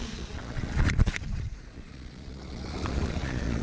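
Wind buffeting the microphone with a heavy low rumble while small waves lap and wash onto a sand-and-shell shoreline. A short, louder bump comes about half a second in.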